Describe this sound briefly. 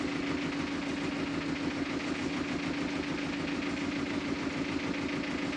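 Fishing boat's engine running steadily at low revs: an even drone with a strong steady hum and a rapid low pulse, as the boat moves slowly while a longline is set.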